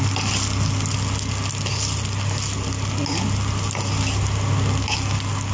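Egg fried brown rice sizzling in a non-stick pan as a wooden spatula stirs and scrapes through it, with scattered light clicks from the spatula. A steady low hum runs underneath.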